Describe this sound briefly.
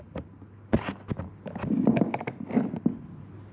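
Irregular knocks, clicks and rustling from a camera being handled and set down on a workbench, over a faint steady hum.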